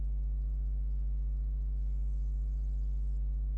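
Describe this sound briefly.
Loud, steady low electrical mains hum, with a stack of evenly spaced overtones above it.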